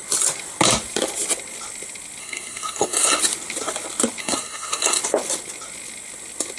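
Cardstock box being handled and pressed together: scattered small clicks, taps and rustles of card and tape, with one sharper click about half a second in.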